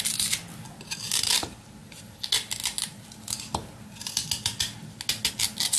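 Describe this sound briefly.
Irregular light knocks and clinks as peeled garlic cloves and pieces of ginger are dropped from a ceramic plate into a plastic chopper bowl.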